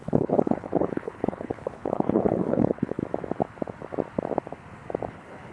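Wind buffeting the phone's microphone in irregular rumbling gusts, dying down about five seconds in to a faint steady hiss.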